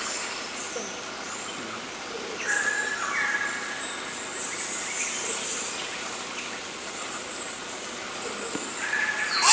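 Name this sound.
catbird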